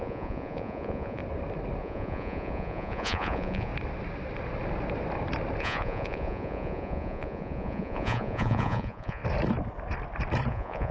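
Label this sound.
water splashing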